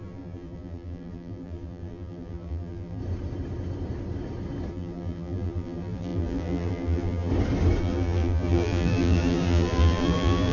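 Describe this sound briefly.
ALCO RS-1 diesel locomotive heard from inside its cab as it pulls away, its six-cylinder ALCO 539 engine throttled up.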